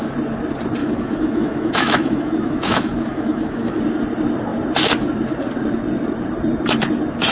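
Stick welder striking the arc in six short, sharp bursts while tack-welding a galvanized square-tube frame, with a steady low hum underneath throughout.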